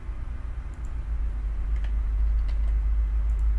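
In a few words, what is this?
computer mouse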